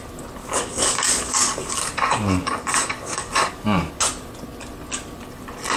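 Wet chewing and lip-smacking as sauce-soaked king crab meat is bitten and eaten, starting about half a second in. Two short, falling "mmm" hums come midway.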